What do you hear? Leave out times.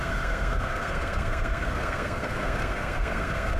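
Motorcycle engine running steadily while riding, with a constant low rumble of wind and road noise and a faint steady whine.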